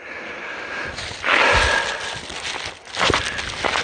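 A few faint footsteps and rustles close to the microphone, with a louder scuff about one and a half seconds in and a couple of light knocks near the end.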